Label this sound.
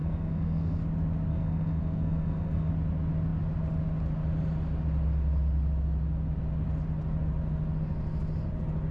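truck engine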